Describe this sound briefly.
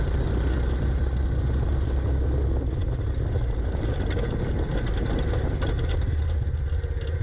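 KXD 125 cc ATV engines running as the quads are ridden along a rough dirt track.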